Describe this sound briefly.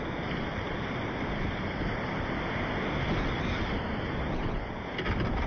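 Loud, steady rush of whitewater around a kayak running down a steep rapid.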